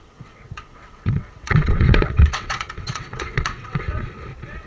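Airsoft gunfire in the surrounding game: rapid, irregular clicks and snaps, with a louder thump and rustle about two seconds in.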